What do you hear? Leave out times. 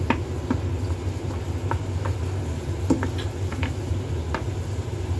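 Green mussel shells clicking and scraping against a stainless steel wok as they are stirred, over a steady sizzle and a low hum.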